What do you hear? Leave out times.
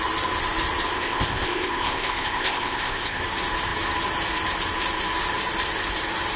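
Steady mechanical hum and hiss with a thin, steady whine, broken by a few light clicks and one short hiss.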